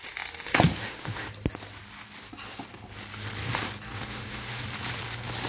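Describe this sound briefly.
Bubble wrap and clear plastic crinkling and crackling as hands pull it open, in irregular bursts.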